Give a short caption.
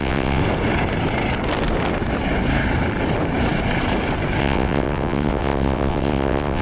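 Eurocopter EC135 helicopter hovering low as it comes in to land, its turbine and shrouded tail rotor giving a steady high whine over the rotor noise.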